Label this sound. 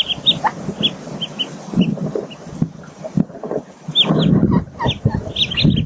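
ducklings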